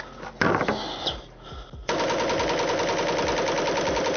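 Pioneer Arms 5.56 AK rifle firing one long fully automatic burst of about three seconds, starting a little over one and a half seconds in, with even, rapid shots. It is preceded by a few clicks and some clatter.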